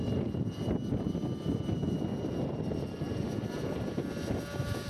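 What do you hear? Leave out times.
Align T-Rex 600 radio-controlled helicopter with a nitro glow engine flying overhead, its engine and rotor head running with a steady high whine over a rumble.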